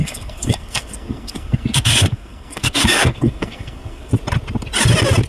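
Wooden boards being handled on a workbench: a few short bursts of scraping and rubbing, with light knocks of wood on wood in between.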